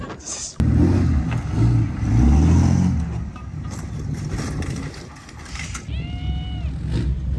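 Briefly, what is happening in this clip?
Lifted pickup trucks driving over a collapsed metal canopy tent frame to flatten it, their engines revving in several bursts, with sharp crunches and rattles of the bent tubing in between.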